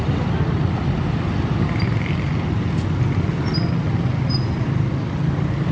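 CC 201 diesel-electric locomotive running steadily at low speed, a loud, even, low rumble, with motorbikes passing close by.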